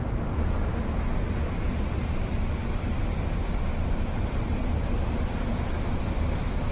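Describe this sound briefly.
Steady low rumble of tyre and engine noise heard from inside a vehicle's cabin at highway speed.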